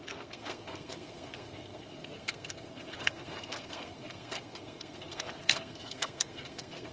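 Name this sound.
screwdriver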